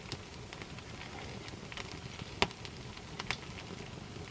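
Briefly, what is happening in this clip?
Young campfire of yellow pine kindling crackling, with irregular sharp snaps and pops over a low hiss of burning, and the odd knock and rustle of split kindling being laid on.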